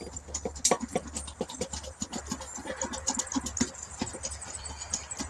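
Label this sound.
stitcher roller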